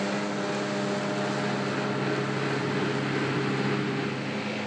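Tractor engine running steadily under PTO load while a rear-mounted disc mower cuts grass: an even engine hum under a broad whirring hiss from the spinning cutterbar discs.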